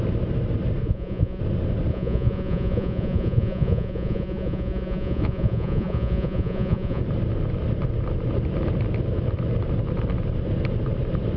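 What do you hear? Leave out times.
Cabin sound of an Opel Vectra A's 1.8-litre, 90 PS four-cylinder engine held near top speed, about 195 km/h at just under 5,000 rpm: a steady, unchanging drone of engine mixed with wind and road noise.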